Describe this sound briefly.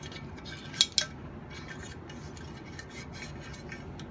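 Metal clicks and clinks from the upper receiver of a 9mm AR-15 being picked up and handled.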